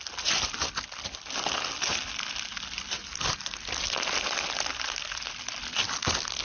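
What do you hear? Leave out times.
Crunchy slime packed with small beads being squeezed, poked and stretched by hand: a dense run of crackles and pops.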